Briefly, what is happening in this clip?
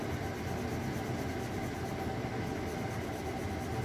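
Steady mechanical hum and hiss with a few constant tones, unchanging throughout.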